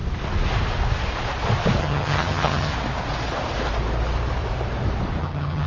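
Wind buffeting the microphone and water rushing past the hull of a moving motorboat, over the low, steady drone of its engine.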